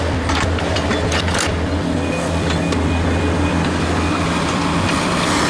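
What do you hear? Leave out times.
Compact excavator's diesel engine running steadily as it works.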